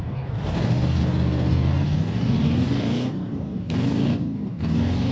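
Pickup truck engines in a demolition derby, revving hard as the trucks accelerate and spin on dirt. The pitch climbs and drops several times.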